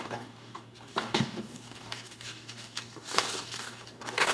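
Paper sheets and cardboard being handled as an opened box is unpacked: a couple of light clicks or taps, then short paper rustles near the end.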